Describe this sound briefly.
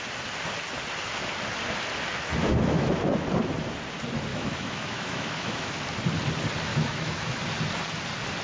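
Heavy rain falling steadily in a thunderstorm.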